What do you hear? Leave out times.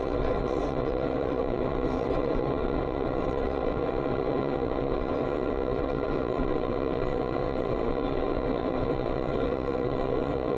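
Vertical wind tunnel for indoor skydiving running: a steady rush of air from the tunnel's fans, with a constant hum running through it.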